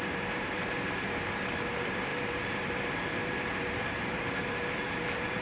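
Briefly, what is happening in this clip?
Cement plant conveyor with material dropping from a chute onto it, running as a steady, dense rumble with a constant hum through it.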